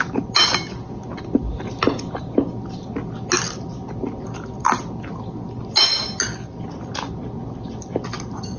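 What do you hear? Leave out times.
Eating at a plate: irregular sharp clinks and scrapes of cutlery on dishes, with chewing close to the microphone.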